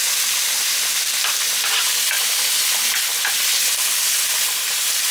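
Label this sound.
frying pan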